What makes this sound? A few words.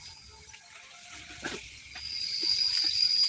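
insects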